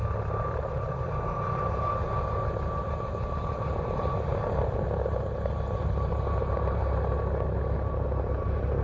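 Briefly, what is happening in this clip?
Military utility helicopter with a two-blade main rotor lifting off and flying away: fast, even rotor chop over a steady high turbine whine. The chop is strongest in the first part and softens into a smoother drone as the helicopter climbs away.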